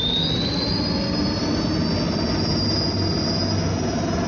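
QS 8 kW electric hub motor spinning a motorcycle's rear wheel up off the ground: a high electric whine that climbs in pitch over the first two seconds as the motor speeds up, then holds steady, over a rushing, rattling noise from the spinning wheel.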